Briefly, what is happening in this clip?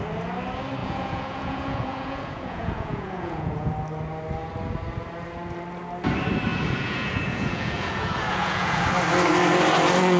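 Honda Civic VTi rally car's four-cylinder engine at high revs on a stage, the pitch climbing and dropping back again and again through gear changes.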